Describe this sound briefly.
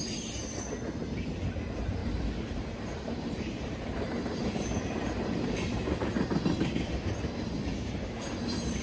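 Union Pacific manifest freight train of tank cars rolling through a grade crossing: a steady rumble of wheels on rail, with wheel squeal coming and going.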